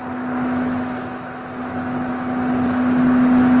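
A faint steady low hum under a light hiss, with no other sound.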